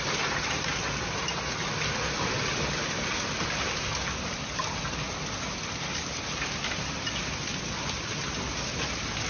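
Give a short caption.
Heavy rain mixed with hail pelting a small concrete courtyard.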